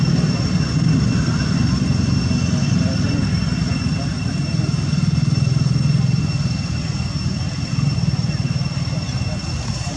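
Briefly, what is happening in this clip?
Indistinct voices over a steady low rumble, with a thin, steady high-pitched whine throughout and a few faint clicks.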